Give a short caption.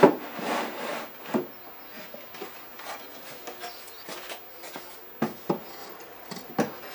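Wooden drawers with MDF faces sliding in and out on metal drawer runners, with sharp knocks and clicks as the faces are pushed against their push-to-open latches.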